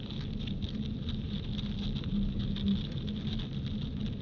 Hlevnik, Dobrovo v Brdih, Slovenia - Bees Recordings in the Beehive Through The Metal Net with Contact Microphone
Bees Recordings Through The Metal Net in the Beehive with Magnetic Contact Microphone.
Magnetic Contact Microphone (Monkey Sound)
Handheld Recorder TASCAM DR100-MKIII
Bees that day were quite irritated also because of the bad weather, which it was on the way.